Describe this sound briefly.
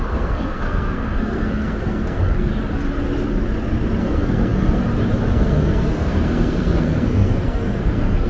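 Road traffic noise heard from a moving bicycle, with wind rumbling on the microphone.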